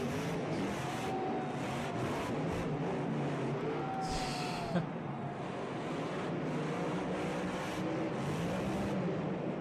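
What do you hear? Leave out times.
Supercharged monster truck engines revving hard, the pitch rising and falling as the throttle opens and shuts.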